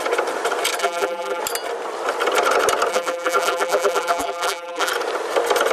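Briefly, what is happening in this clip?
Ratchet wrench on a long extension clicking rapidly as it turns a rear leaf-spring mounting bolt on a Chevy Silverado.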